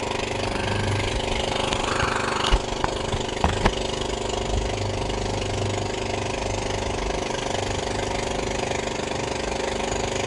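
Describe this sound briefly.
Engine of a motorized outrigger boat running steadily under way, with water splashing along the hull and a few sharp knocks.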